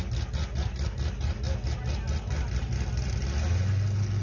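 A drag car's engine idling with a choppy, evenly pulsing beat as the car creeps toward the starting line, then settling into a steady low drone near the end.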